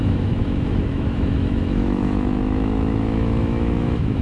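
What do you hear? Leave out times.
Honda CRF300L's single-cylinder four-stroke engine, breathing through a Yoshimura RS-4 full exhaust, running at a steady pitch on the move.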